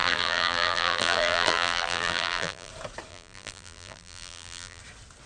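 Burst of laughter that cuts off suddenly about two and a half seconds in, leaving only faint scattered clicks.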